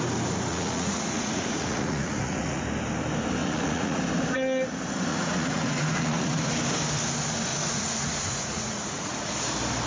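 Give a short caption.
Heavy livestock trucks with trailers passing on a wet road: diesel engines running with a steady drone under the hiss of tyres on wet asphalt.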